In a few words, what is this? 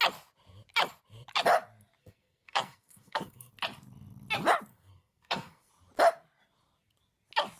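dog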